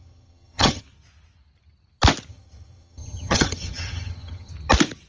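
Four shots from a BinTac S45 .45-calibre semi-automatic big-bore air rifle, each a sharp crack that sounds like a real firearm, spaced about one and a half seconds apart.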